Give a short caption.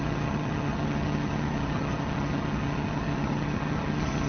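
Small engine of a homemade bandsaw sawmill running steadily.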